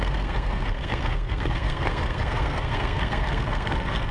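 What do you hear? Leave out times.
Steady noise inside a car driving through heavy rain: engine and tyre rumble, with rain pattering on the roof and windscreen.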